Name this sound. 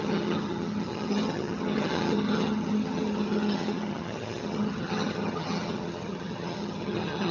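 drilling rig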